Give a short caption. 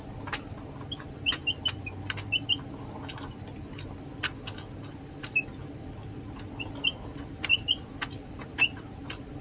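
Baby chicks peeping in short, high chirps now and then.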